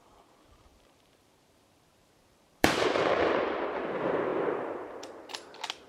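A single hunting-rifle shot about two and a half seconds in, a sharp crack followed by a long rolling echo that fades over a few seconds. A few short sharp clicks follow near the end.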